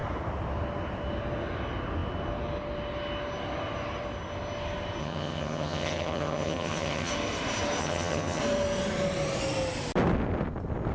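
Bombardier CRJ regional jet on final approach, its two rear-mounted turbofans giving a steady whine over a broad engine rush; the whine falls in pitch about nine and a half seconds in as the jet passes. Just before the end a sudden loud burst of noise breaks in.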